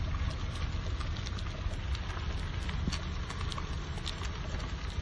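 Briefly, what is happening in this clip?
A car rolling slowly along a street, heard from the open window: a steady low rumble of road and wind noise with many light ticks scattered through it.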